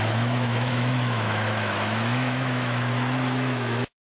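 Toyota Hilux 4x4 engine pulling hard under load as the truck climbs a steep muddy bank out of a river crossing, with tyre and mud noise. The engine note dips briefly and picks up again, then the sound cuts off abruptly about four seconds in.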